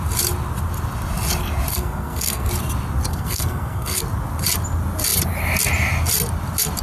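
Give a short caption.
Hands fitting and turning a pump impeller on its shaft against the housing: metal parts rubbing and scraping.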